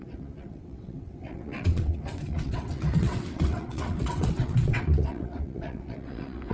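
A small dog's claws clicking and its paws thudding on a hardwood floor as it runs about, a rapid, uneven patter that starts about one and a half seconds in and eases off near the end.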